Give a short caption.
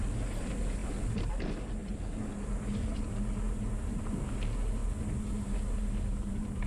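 Schwinn mountain bike rolling along a bumpy dirt trail: a steady low rumble of tyres and wind buffeting the microphone, with scattered knocks and rattles as the bike hits bumps.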